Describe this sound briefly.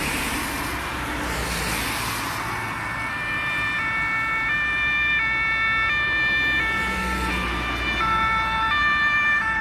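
Steady road traffic noise.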